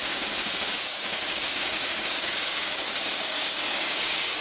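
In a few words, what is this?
circular saw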